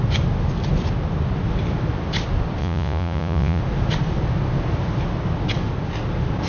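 Steady low wind rumble on the microphone with ocean surf behind it. Over it, about half a dozen sharp irregular snaps and crackles as a campfire is being lit.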